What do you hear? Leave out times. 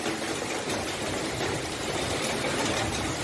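Heavy rain pouring in a steady hiss, with scattered sharp taps of drops striking close by.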